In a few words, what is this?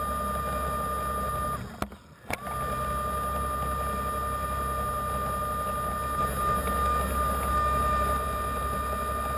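underwater scooter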